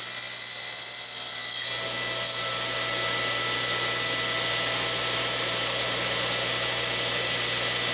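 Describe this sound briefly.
Table saw running steadily at speed with a constant motor hum.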